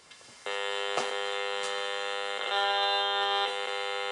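Handheld RF meter's audio output buzzing steadily as it picks up the cordless phone base that has just been plugged in; the buzz starts sharply just under a second in and grows louder for about a second in the middle.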